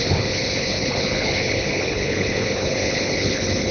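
COF bonding machine running through its automatic bonding cycle: a steady hiss over a low hum, with one brief low thump about a third of a second in.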